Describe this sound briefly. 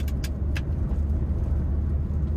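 Honda Brio heard from inside the cabin while being driven along: a steady low rumble of engine and tyre noise.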